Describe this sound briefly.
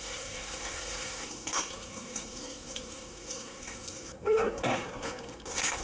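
Eggs frying in a pan on a gas stove.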